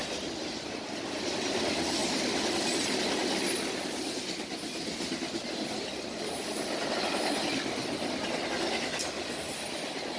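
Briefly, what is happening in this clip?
Freight train cars rolling past.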